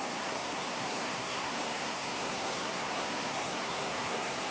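Whitewater rapid rushing steadily over rocks, a constant, even roar of churning water.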